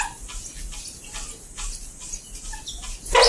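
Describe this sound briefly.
A paper towel wiping across a painting palette, clearing off mixed paint.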